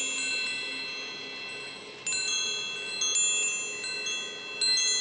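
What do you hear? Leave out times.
Hanging metal-tube wind chime ringing: its tubes are struck in several small clusters, each clear high note ringing on and overlapping the next.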